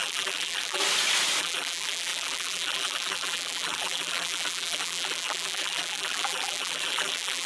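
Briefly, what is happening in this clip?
Steady rain, with many separate drop hits standing out from the even hiss throughout.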